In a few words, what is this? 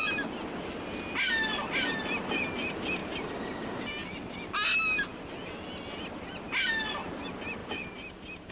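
bird call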